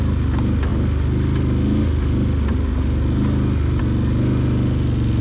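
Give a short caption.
Can-Am Outlander 850 XT ATV's Rotax V-twin engine running steadily while riding a trail, with occasional knocks.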